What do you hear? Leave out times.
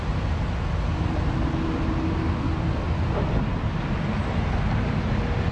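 Tracked excavator's diesel engine running steadily as a low, continuous rumble, with a faint steady tone over it.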